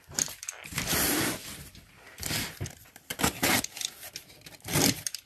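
Cardboard box being opened: packing tape ripped off and cardboard flaps scraping, in about five separate rips and scrapes, the longest about half a second in.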